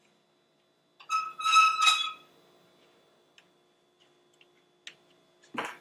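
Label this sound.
cooking pot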